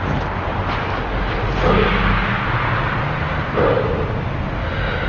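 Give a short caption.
Footsteps on a snowy, slushy sidewalk.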